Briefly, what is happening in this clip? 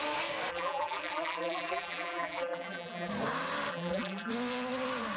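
Several autocross buggy engines racing on a dirt track, more than one heard at once, their pitch rising and falling as the drivers accelerate, lift and shift.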